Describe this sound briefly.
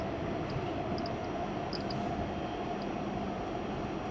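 Inside an R68 subway car running at speed through a tunnel and station: the steady running noise of steel wheels on rail and the car in motion, with scattered light ticks.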